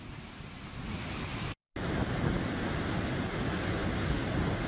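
Steady rush of floodwater churning out through a dam's open spillway gates. It builds over the first second or so and breaks off for a split second a little before two seconds in, then comes back louder and steady.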